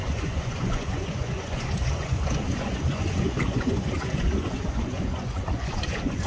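Outdoor wind buffeting the microphone as an uneven low rumble, over the light splashing and lapping of small wind-driven waves.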